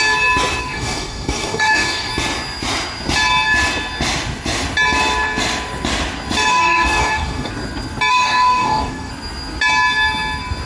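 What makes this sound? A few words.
locomotive bell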